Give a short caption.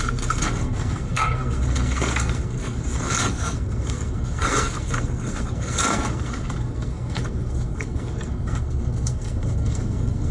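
Hand-assembly noises on a Weber Genesis II LX gas grill: scattered clicks, knocks and scrapes of metal parts being handled and fitted.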